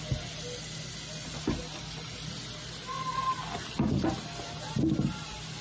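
Kitchen tap running steadily as raw chicken is rinsed and handled in the sink, with a few knocks and clatters, the loudest clusters about four and five seconds in.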